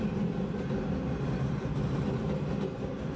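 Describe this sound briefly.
Empty freight train of wind-turbine transport cars rolling past at speed, a steady loud rumble and clatter of wheels on the rails.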